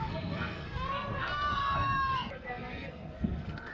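Voices shouting and calling out, with one long high call held for about a second near the middle, over a steady low rumble.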